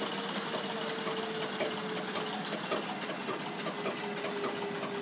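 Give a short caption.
Large Duvant diesel engine running steadily after being started, with a dense, rapid beat.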